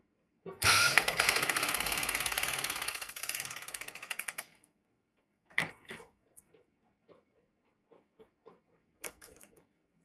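Sewing machine running for about four seconds, a rapid even clatter of stitches as it sews a folded fabric strip onto a sleeve. Afterwards come a few short clicks and rustles of cloth being handled, with scissors snipping near the end.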